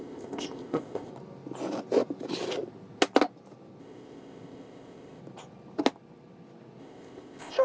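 A stained glass panel being handled on a wooden workbench: scraping as it slides, then a few sharp knocks and taps as it is lifted and tilted up on its edge, with a short burst of scraping and knocking near the end.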